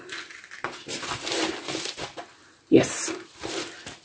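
A fabric-covered soft journal cover being handled: faint rustling as an elastic cord is worked through a hole in the cover, then a louder, brief rustle about three seconds in as the cover is moved and flipped over.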